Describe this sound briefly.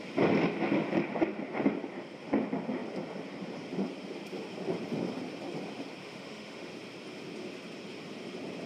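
Thunderstorm: steady rain with two rolls of thunder.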